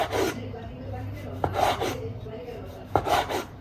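Three rasping scrapes against a hard surface, about a second and a half apart, each starting with a sharp tap, over a faint low hum.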